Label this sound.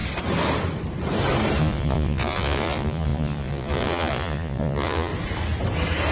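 fan motor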